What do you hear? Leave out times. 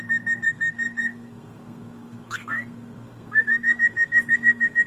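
Cockatiel whistling: a few short rising whistles.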